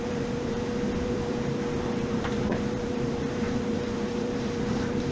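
Steady electrical hum with a single light click a little under three seconds in and a few fainter ticks, from the plastic zoom lens barrel being handled and turned.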